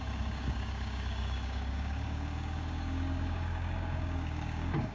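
2004 Cat 257 rubber-track skid steer loader's diesel engine running steadily as the loader drives forward. A brief sharp sound stands out about four and a half seconds in.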